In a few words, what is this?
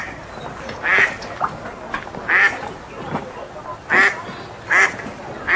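duck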